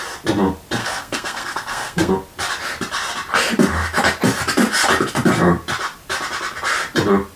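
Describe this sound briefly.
Drumstep-style beatboxing into a handheld microphone: fast vocal kick, snare and hi-hat hits mixed with low bass sounds that slide down in pitch.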